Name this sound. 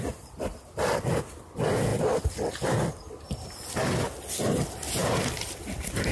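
bull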